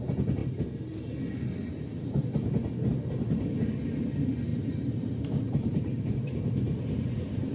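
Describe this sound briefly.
Trenitalia Vivalto double-deck regional train pulling in along the platform, its wheels rumbling loudly on the rails.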